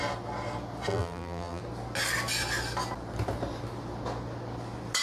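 Metal spatula scraping and clattering against a pan and a glass dish as fried rice noodles are scooped out, with a burst of scraping a couple of seconds in and a sharp clink near the end. A steady low hum runs underneath.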